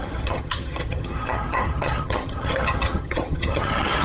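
Irregular light clicks and knocks of hard plastic parts and screws being handled and fitted together on a plastic downrigger swivel mount, with a brief scrape near the end.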